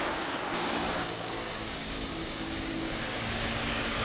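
Rolls-Royce Trent 700 turbofans of an Airbus A330-200 freighter running at taxi power: a loud, steady rush of jet noise with a faint low hum underneath, its tone shifting abruptly about a second in.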